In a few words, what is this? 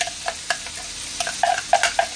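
wok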